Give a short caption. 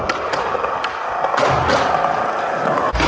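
Skateboard wheels rolling steadily over a skatepark's concrete floor. Several sharp clacks of the board cut through at intervals.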